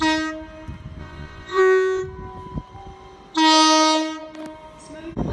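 Two-tone horn of a Hitachi Intercity Express Train sounding three short blasts, low, high, then low again, each under a second long. About a second later the loud rush and rumble of the train passing close begins.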